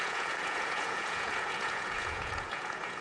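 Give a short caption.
Large audience applauding.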